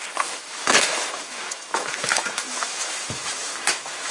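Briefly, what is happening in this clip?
Footsteps crunching on debris and old boards.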